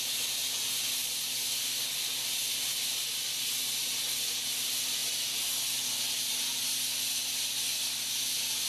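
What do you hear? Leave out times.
CNC plasma cutter torch cutting 5 mm steel plate: a loud, steady hiss from the plasma arc and air jet, with a low steady hum underneath.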